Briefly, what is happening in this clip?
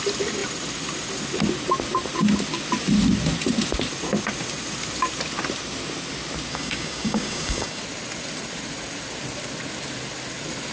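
Wet rice grains pattering and rustling as they are scooped by hand and dropped into a green bamboo tube.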